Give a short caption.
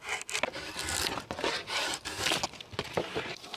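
Drawknife shaving a cedar plank clamped in a shaving horse into thin canoe sheathing: repeated scraping strokes of the blade along the wood.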